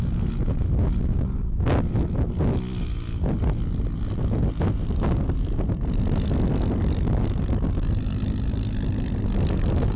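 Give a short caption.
Off-road vehicle engine running, mixed with loud, low wind buffeting on the microphone.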